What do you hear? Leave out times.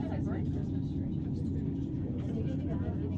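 Steady low drone inside a moving aerial tramway cabin, with other passengers talking indistinctly now and then.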